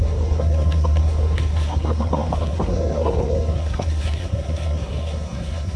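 Buff Orpington chickens clucking, a run of short soft clucks that thins out toward the end, over a steady low background rumble.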